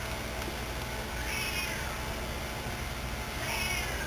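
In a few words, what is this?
cat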